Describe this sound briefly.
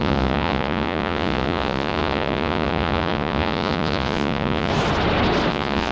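Steady rushing noise of river water around the whitewater kayak, with wind buffeting the camera microphone.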